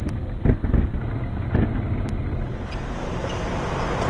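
Skateboard wheels rolling on concrete: a steady low rumble with a few sharp clacks from the board.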